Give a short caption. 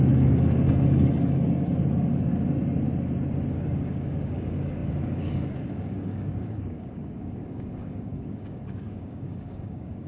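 Chevrolet Silverado pickup's engine and road noise heard inside the cab as it pulls onto a highway on-ramp.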